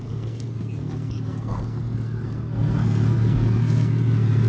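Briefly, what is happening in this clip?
Jet ski engine running at a steady pitch while underway.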